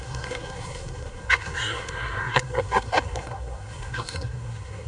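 Steady low rumble of wind and surf at the shoreline. About two seconds in, a brief high held tone sounds, along with a few light clicks.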